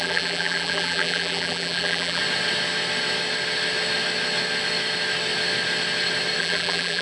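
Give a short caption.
Large sawmill band saw running steadily as a big log is pushed through it for a cut. It makes an unbroken mechanical drone with several constant tones and no let-up.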